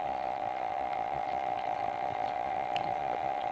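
A steady hum that doesn't change, with a couple of faint clicks of a fork against a plate near the start and about three seconds in.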